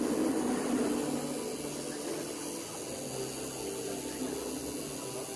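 Electric tattoo machines buzzing steadily, their pitch shifting slightly partway through as the needle works.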